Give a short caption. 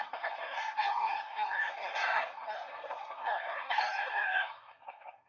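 Chickens calling: a rooster crowing.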